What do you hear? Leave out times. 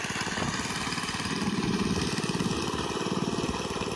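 Small petrol engine of a walk-behind power trowel running steadily as it floats and trowels fresh concrete, swelling louder a few times.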